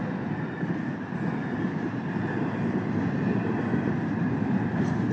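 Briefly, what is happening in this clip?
Florida East Coast Railway freight train's double-stack container cars rolling steadily past: a continuous rumble and clatter of wheels on rail, with a thin steady high wheel squeal over it.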